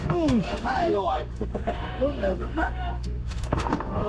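People's voices talking over a steady low hum, with a few sharp knocks, most of them near the end.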